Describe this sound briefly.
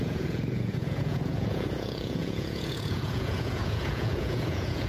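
Street traffic close around a bicycle.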